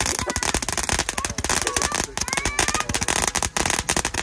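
Consumer ground firework spraying sparks and shooting red comets, with dense rapid crackling and pops throughout and a few faint rising whistles.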